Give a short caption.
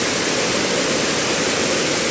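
Rushing water of a mountain stream and waterfall, a steady even rush.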